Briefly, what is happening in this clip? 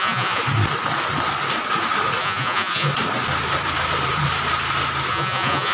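A gas torch flame hissing steadily while it heats the copper pipework at a chest freezer's filter drier.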